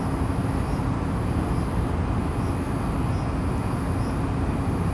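Steady outdoor background noise: a low rumble with a faint, high, steadily pulsing buzz above it.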